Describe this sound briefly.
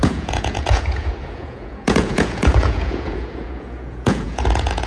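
Fireworks display: aerial shells bursting overhead, loud sharp bangs coming in irregular clusters, several in quick succession at times, with short gaps between volleys.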